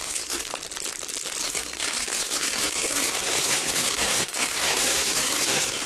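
Clear plastic bag crinkling and crackling as fingers pick at it and pull it open, in quick, uneven rustles.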